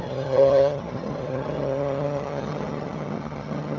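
Yamaha MT-09's three-cylinder engine accelerating hard, its pitch rising steadily, with a brief louder burst just under a second in. Wind noise grows as the speed builds and the engine note fades into it near the end.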